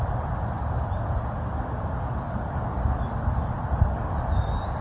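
Outdoor ambience: a steady high-pitched insect trill, with a low rumble underneath.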